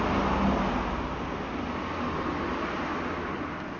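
Road traffic from a nearby highway: a passing vehicle whose noise swells in the first second and then slowly fades. A short click near the end.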